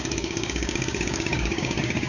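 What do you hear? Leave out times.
A small engine running steadily close by, with a rapid, even chugging beat.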